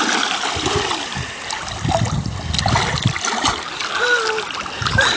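Sea water splashing and sloshing as a swimmer moves her arms and kicks in shallow water, with small drips and trickles throughout.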